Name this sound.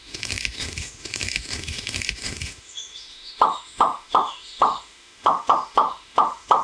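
rain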